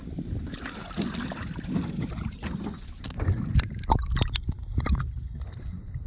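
Handling noise in an aluminum jon boat: scattered sharp knocks and bumps against the hull, clustered a little past the middle, over water sloshing and a steady low wind rumble on the microphone.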